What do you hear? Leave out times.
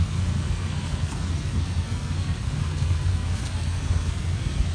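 Steady wind noise buffeting the microphone: a low rumble with an even hiss over it.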